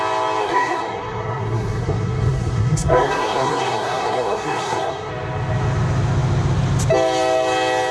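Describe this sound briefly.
CSX coal train led by GE AC6000CW diesel locomotives sounding its multi-chime air horn in three long blasts as it approaches and passes.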